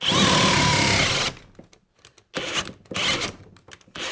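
Kobalt cordless hammer drill in drill mode boring a 1.5-inch spiral bit into a wooden post. It runs for just over a second with its pitch sagging a little under load, stops, then spins in four short bursts.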